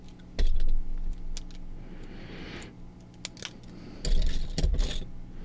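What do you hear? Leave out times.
Plastic Lego hinge bricks and clip pieces being handled and snapped together: irregular small clicks and clatter, with a few dull knocks on the tabletop.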